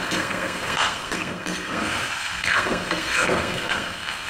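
Raw baby jackfruit pieces sizzling in oil as they are stirred and sautéed in a metal kadai. The stirring utensil clicks and scrapes against the pan several times, the sharpest knock about a second in.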